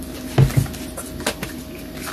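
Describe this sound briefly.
Tarot deck shuffled by hand.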